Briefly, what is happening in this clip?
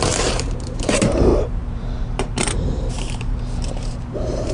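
Cardboard box being cut and pulled open: a few sharp scrapes and rustles of cardboard.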